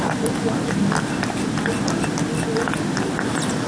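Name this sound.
cat eating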